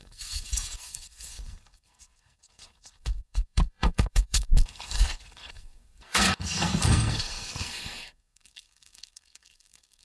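Food-prep sounds on a sheet tray: a brief hiss, then a quick run of about eight soft thuds, then a sharp knock followed by a rustling hiss.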